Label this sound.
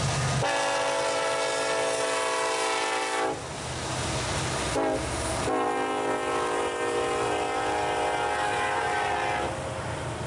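freight train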